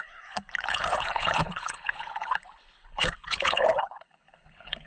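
Water sloshing and gurgling right at the camera as it dips from above the surface into the water, in two loud bursts about a second and three seconds in, with sharp clicks between.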